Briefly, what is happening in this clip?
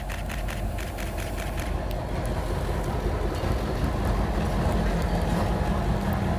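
Diesel locomotive engine rumbling and growing louder as it approaches, pushing a wedge snowplow through deep snow.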